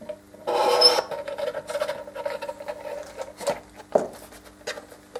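Gloved hands handling a cheeseburger and a paper drink cup with a plastic straw, making rustling, rubbing and light clicking sounds, loudest in a brief scrape about a second in. A faint steady hum runs underneath.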